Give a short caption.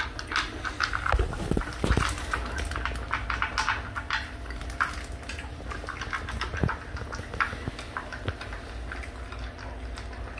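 French bulldog puppy eating dry kibble from a bowl: scattered crunches and clicks of chewing.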